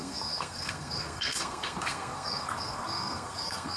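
A cricket chirping steadily at one high pitch, about three short chirps a second, with a few faint taps, the sharpest about one and a half seconds in.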